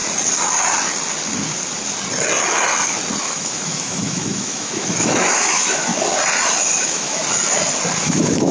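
Heavy rain pouring down on a deck, heard through a Ring security camera's microphone, with the noise swelling every couple of seconds. Near the end a loud thunder rumble breaks in with a couple of sharp cracks.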